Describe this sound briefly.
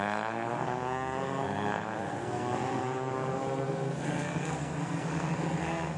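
Several race car engines running at idle, steady throughout.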